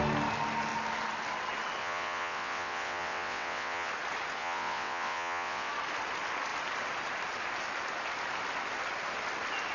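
Large audience applauding steadily, with a few cheering voices. The final chord of the band stops just as it begins.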